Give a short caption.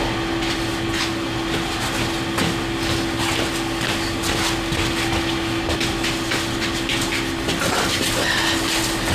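Footsteps on a tiled floor and luggage being carried and handled, with scattered knocks and clicks.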